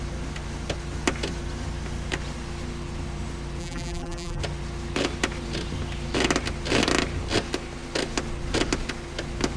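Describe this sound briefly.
Marina fuel pump motor humming steadily while gasoline flows through the nozzle into a boat's tank, with scattered clicks and a few short rustling rushes.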